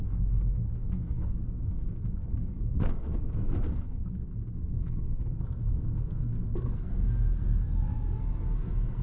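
Iveco lorry's engine and cab noise while driving slowly, a steady low rumble with a couple of knocks or rattles about two and a half to three and a half seconds in. A faint whine rises slowly in pitch over the last few seconds.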